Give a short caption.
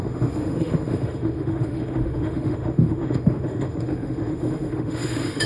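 Steady low hum and rush from a stovetop with pots on the burners.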